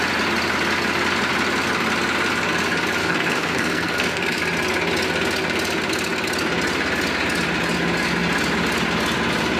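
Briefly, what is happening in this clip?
Massey Ferguson 241 DI tractor's three-cylinder diesel engine idling steadily, just started cold on its electric self-starter and not revved.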